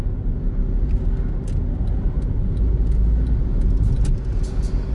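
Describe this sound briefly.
Car driving, heard from inside the cabin: a steady low road and engine rumble with a faint hum, and occasional light clicks or rattles.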